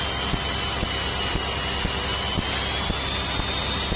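Light aircraft in flight: steady engine and airflow noise with a thin steady whine and a regular tick about twice a second.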